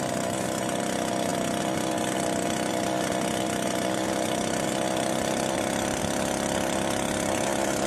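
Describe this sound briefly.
Engine of a small fibreglass skiff running steadily with the boat under way.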